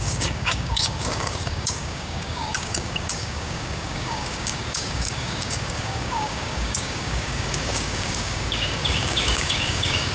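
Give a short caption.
Forest birds calling.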